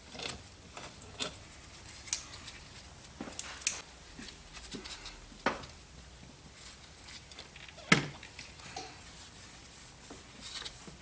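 Scattered clicks and metallic knocks of a hand tool against the fittings of a car's brake master cylinder as it is worked on, with a sharper knock about seven and a half seconds in.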